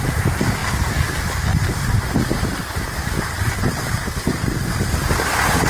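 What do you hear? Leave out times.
Wind buffeting the microphone of a camera carried down a ski slope.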